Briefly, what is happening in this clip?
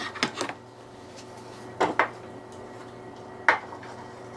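Light knocks and clatters of framed pictures being handled and set down on a wooden floating shelf. A handful of short, separate sounds come through.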